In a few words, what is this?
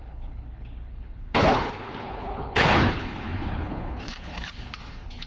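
gunshot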